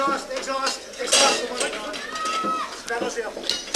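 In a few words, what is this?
tools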